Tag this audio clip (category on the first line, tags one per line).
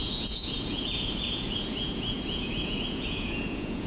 Soundscapes > Nature
natural-soundscape
phenological-recording
soundscape
artistic-intervention
raspberry-pi
alice-holt-forest
field-recording
sound-installation
nature
Dendrophone
data-to-sound
modified-soundscape
weather-data